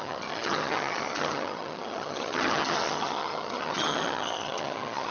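Squash rally: the ball knocking off racquets and the walls roughly once a second, with brief squeaks of court shoes on the wooden floor.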